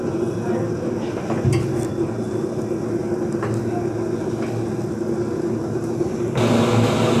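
Hands kneading a crumbly dough mixture in a plastic bowl: faint soft squishing and a few light clicks over a steady background hum. Near the end a louder steady hiss takes over.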